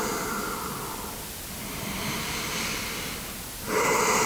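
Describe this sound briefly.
A man breathing slowly and deeply through a held stretch.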